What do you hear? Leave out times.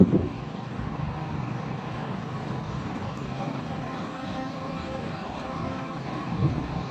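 Engine hum and road noise from a vehicle moving slowly along a highway, steady throughout, with several brief, louder low rumbles.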